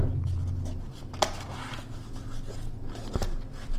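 Small cardboard box being handled and its flap opened: a low knock near the start, then brief scrapes and light clicks of cardboard.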